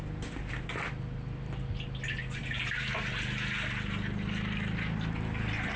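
Coconut milk being poured from a bowl into a pot, a steady hissing pour starting about two seconds in and lasting a few seconds, over a steady low hum.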